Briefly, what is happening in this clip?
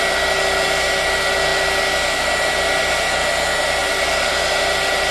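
Heat gun running steadily, its fan blowing hot air with a thin high whine, held close over an RC tire to soften the glue bonding the tire to its plastic rim.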